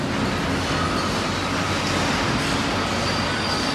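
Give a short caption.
Tracked hydraulic excavator demolishing concrete: its diesel engine runs steadily under a continuous noise of concrete and debris being broken and dragged.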